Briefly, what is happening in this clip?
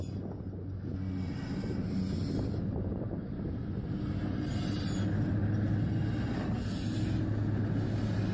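Steam train, the Flying Scotsman, running along the line.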